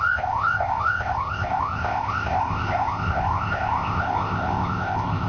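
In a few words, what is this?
siren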